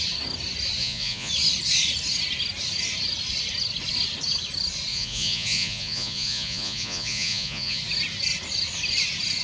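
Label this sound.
birds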